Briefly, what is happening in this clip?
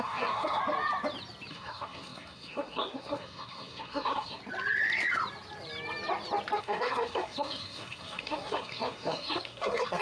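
Young chickens clucking and calling as they feed beside ducklings, over a dense patter of beaks pecking and dabbling at feed in a plastic pipe trough. A few louder calls stand out.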